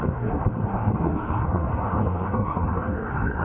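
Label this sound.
siren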